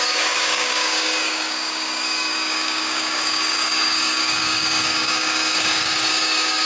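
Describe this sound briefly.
Radio-controlled scale Bell LongRanger helicopter on an Align T-Rex 600 flying: a steady, high-pitched whine of motor and rotor blades.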